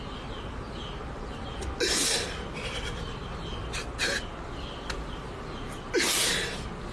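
A man crying: two sharp, breathy sobs, about two seconds in and again about six seconds in, with a few faint sniffs between them.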